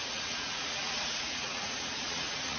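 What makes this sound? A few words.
hair dryer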